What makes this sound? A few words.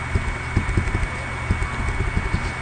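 knocks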